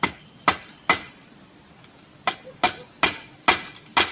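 A hammer striking nails into a wooden post: three blows, a pause of over a second, then a quicker run of five blows growing louder.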